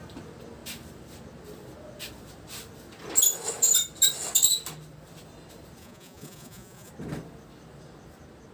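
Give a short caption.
Household things being moved by hand.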